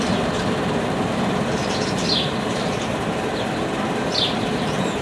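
A bird calling outdoors, a short falling chirp about every two seconds, over steady background noise.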